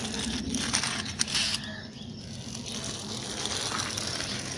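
Small plastic toy bus pushed along rough concrete by hand, its plastic wheels rolling with a faint gritty scraping and a few light clicks.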